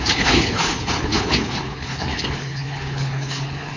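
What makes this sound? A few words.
garbage truck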